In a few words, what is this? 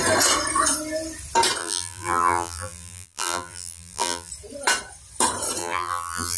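pot stirring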